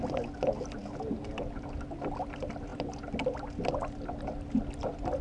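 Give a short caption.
Water lapping and splashing irregularly against the hull of a small aluminium fishing boat, over a steady low hum.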